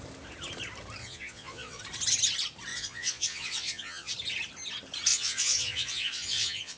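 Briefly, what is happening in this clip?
A flock of budgerigars chattering and warbling, a dense stream of fast chirps with two brief lulls.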